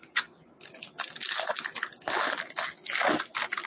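Shiny foil wrapper of a hockey card pack being torn open and crumpled: a run of crinkling, crackling rustles starting about a second in.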